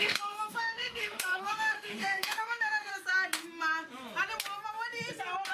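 Rhythmic hand clapping, about one clap a second, under several voices.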